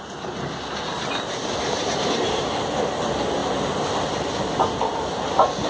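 Steady, dense machinery noise in a railway workshop. It dips sharply at the start and builds back over about a second, with a couple of short sharp knocks near the end.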